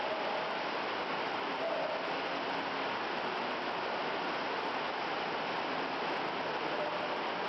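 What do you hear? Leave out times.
Loud, steady rushing noise with no distinct events, and faint wavering tones coming and going now and then.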